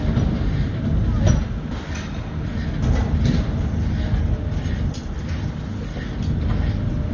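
Steady low rumble of a running engine or machinery, with several metal clanks and knocks from a fairground ride being dismantled.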